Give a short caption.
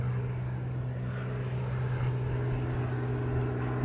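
Single-engine propeller plane, a Cessna 206, flying overhead on final approach.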